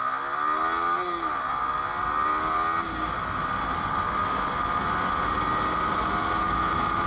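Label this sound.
motorcycle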